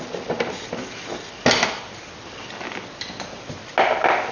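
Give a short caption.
Torx screwdriver working two Torx bolts loose from under a door pull: a run of small, irregular clicks and taps, with a few sharper ones now and then.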